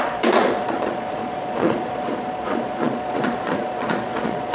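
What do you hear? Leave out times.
Irregular clicks, knocks and rattles of hands working the plastic and metal parts of a car's headlight and parking light assembly and the surrounding fender area.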